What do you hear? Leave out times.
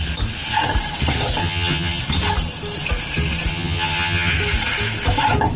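Spatula stirring and scraping flat rice noodles around a stainless steel wok, with a light sizzle of frying under frequent irregular clacks of the spatula on the pan.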